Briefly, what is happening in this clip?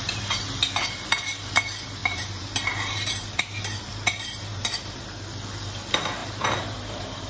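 Metal slotted spatula stirring and scraping in a metal wok, clicking against the pan, while the sauce sizzles.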